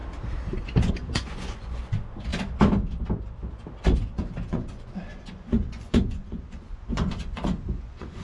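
Irregular knocks and clunks, about a dozen over several seconds, from parts of a Smartcap pickup hardtop being handled and fitted into the truck bed, over a low steady rumble.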